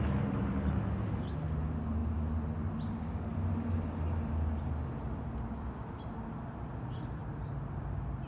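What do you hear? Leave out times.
Small songbirds chirping in short, high notes scattered throughout, over a steady outdoor background hum.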